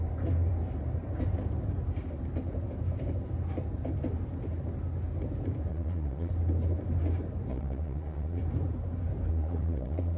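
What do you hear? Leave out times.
Tokyo Monorail train running along its elevated guideway beam, heard from inside the front of the car: a steady low hum and rumble with scattered light clicks and rattles.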